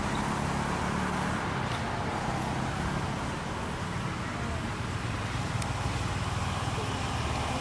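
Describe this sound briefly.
Steady low rumble of outdoor background noise, like distant road traffic, with faint indistinct voices mixed in; the monkeys themselves make no clear calls.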